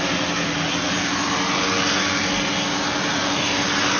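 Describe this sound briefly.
Janilink carpet extractor's vacuum motor running steadily, with a shifting rubbing whoosh as the hand tool is worked over the carpet pile.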